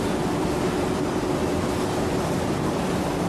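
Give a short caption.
A 1250 double twist stranding machine (buncher) and its wire pay-off reels running at speed: a steady, even machine noise with a low hum underneath.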